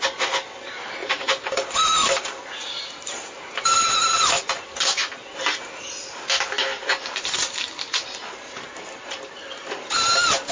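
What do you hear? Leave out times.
Small electric screwdriver whining in several short runs as it drives screws into 3D-printed plastic chassis rails.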